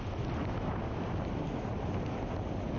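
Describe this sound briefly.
Wind buffeting a hood-mounted camera's microphone as a car drives at speed, over a steady low road rumble and tyre noise on a wet road.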